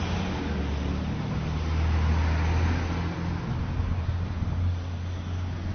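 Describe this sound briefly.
Street traffic.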